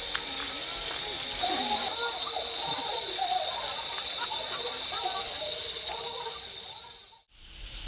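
Night-time insect chorus, a steady high-pitched trilling, with wavering calls rising and falling over it from about one and a half seconds in; it all fades out near the end.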